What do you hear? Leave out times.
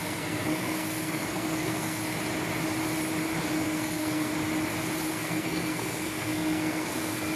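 Silage round baler and bale wrapper running under load: a steady mechanical hum and rattle.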